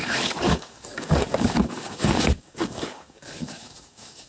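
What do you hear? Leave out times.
Cord being pulled taut and threaded through the lashing over a fabric sled cover: faint rustling and scraping of rope on cloth.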